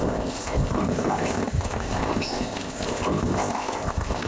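Kayak paddle working through the water: irregular small splashes and drips as the blade dips and lifts, over a steady low rumble.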